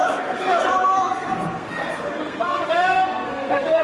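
Several people shouting at once, spectators and coaches yelling over one another with no single clear voice.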